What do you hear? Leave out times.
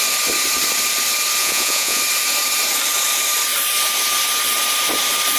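Parkside heat gun running, its fan blowing steadily with a thin whine, as it melts a plastic zip tie into a hole in a plastic bumper. A few light clicks come before it starts.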